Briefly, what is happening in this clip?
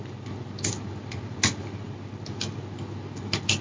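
Metal spoon clinking lightly against a bowl as it scoops broth: a scattered series of about eight short, faint clicks.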